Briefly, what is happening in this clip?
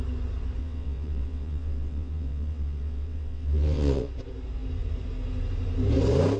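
Ford F-150's 5.0-litre V8 heard at the exhaust tip.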